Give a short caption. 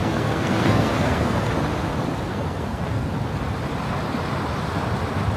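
Sea surf on a rocky shore: waves washing and breaking in a steady rush that swells and ebbs a few times.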